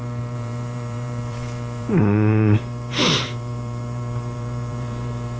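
Steady electrical hum with a buzzy edge. About one and a half seconds in comes a short, loud pitched vocal sound, and a brief breathy hiss follows it.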